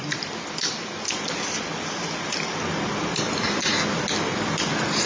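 A person chewing a mouthful of soft noodles and soup close to the microphone: wet mouth smacks with sharp clicks about every half second.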